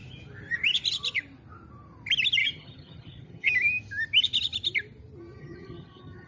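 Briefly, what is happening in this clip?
Oriental magpie-robin (kacer) singing.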